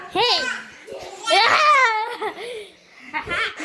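Young children's voices laughing and exclaiming in three high-pitched bursts, with no clear words.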